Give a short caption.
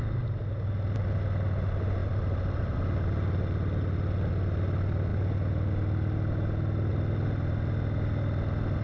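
Harley-Davidson V-twin engine running on the move, heard from the bike itself.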